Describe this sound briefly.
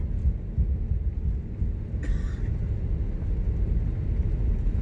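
Airliner cabin noise while the plane moves along the ground: a steady jet-engine drone and deep rumble.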